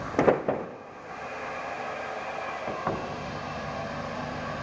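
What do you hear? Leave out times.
Fridge-liner vacuum forming machine at work: a low steady hum.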